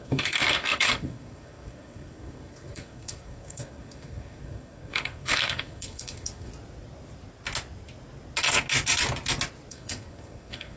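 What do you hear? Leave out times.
Plastic LEGO bricks clicking and clattering as they are handled and pressed together: scattered single clicks.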